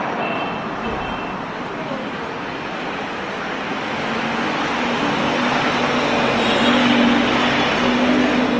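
City street traffic, with a vehicle passing close by: its tyre and engine noise swells to a peak about six and a half seconds in, then fades away.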